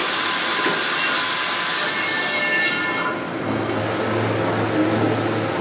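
Top-loading washing machine running, churning its load of water and clothes with a steady rushing noise; a little over three seconds in the hiss drops away, leaving a steady low motor hum.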